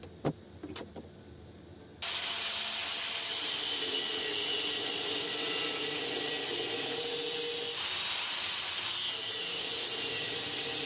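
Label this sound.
angle grinder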